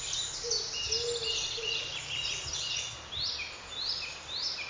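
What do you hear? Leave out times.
Several birds singing at once in a spring meadow: a dense, overlapping chorus of quick high chirps and trills.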